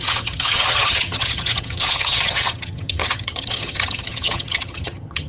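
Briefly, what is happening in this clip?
Aluminium foil chocolate wrapper crinkling as it is unwrapped and spread open by hand.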